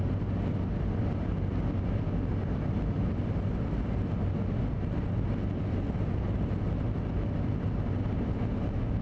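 Steady road noise of a car cruising at highway speed, heard from inside the cabin: tyre noise on wet pavement with a constant low engine hum.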